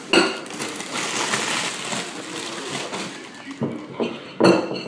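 A ceramic plate set down on a wooden table with a sharp clack, then a couple of seconds of plastic wrapping rustling and crinkling. Near the end a table knife clinks against the plate.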